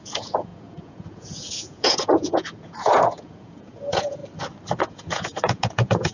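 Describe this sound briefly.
Paper and craft tools being handled on a work table: irregular scraping and rustling with small knocks.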